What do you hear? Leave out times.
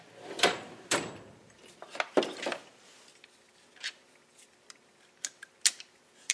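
Steel tool-chest drawers sliding open and shut, with metal ratchets, wrenches and sockets clinking as they are sorted through by hand. Scattered rattles and light clicks.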